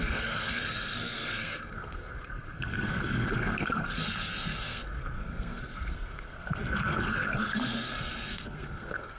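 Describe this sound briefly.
A diver breathing through a scuba regulator underwater.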